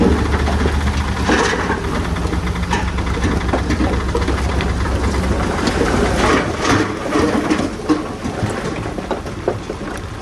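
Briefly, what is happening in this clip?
Heavy earthmoving machinery: a large diesel engine runs steadily under a low drone.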